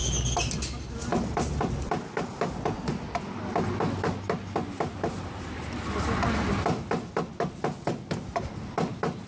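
Cleaver chopping cooked pork head meat on a cutting board: a steady run of sharp knocks, about three a second.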